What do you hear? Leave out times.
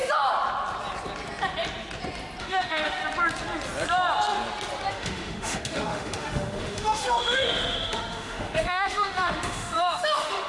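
Voices calling and chattering in an echoing school gymnasium during a volleyball game, with a few sharp thumps of the ball being hit or bouncing on the floor.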